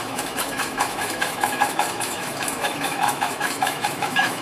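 Crisp fried potato French fries tossed around in a stainless steel bowl, rattling against the metal and each other in a quick, continuous run of dry clicks. The hard, dry rattle is the sign that the fries are fried crisp.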